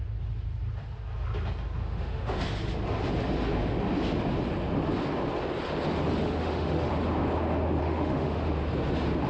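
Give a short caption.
Diesel train passing without stopping, wheels clattering over the rail joints over a low steady engine drone.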